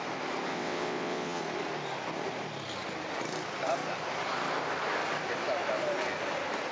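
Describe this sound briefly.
Street traffic: a motor vehicle passing close by.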